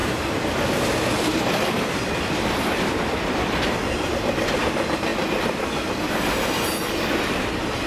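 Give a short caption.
Intermodal freight cars of a long train rolling past at speed, steel wheels clacking over rail joints in a steady rush of rail noise.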